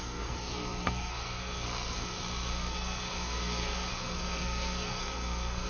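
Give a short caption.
Corded electric hair clippers buzzing steadily while cutting through bundled long hair close to the scalp. A rougher rasp comes and goes over the hum as the blades chew through the hair.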